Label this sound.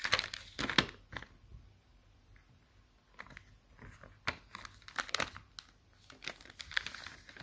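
candy wrapper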